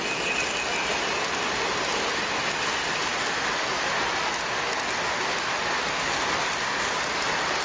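O-gauge model freight train rolling close past, the metal wheels of its boxcars on the track making a steady, even rolling clatter.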